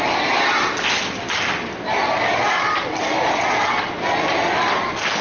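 A class of young children singing or chanting together in unison, in phrases about a second long with short breaks between them, and thumps mixed in.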